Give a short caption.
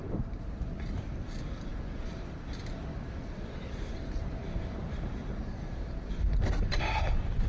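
Riding noise from a bicycle moving along a city street: a steady low rumble of air and tyre on asphalt.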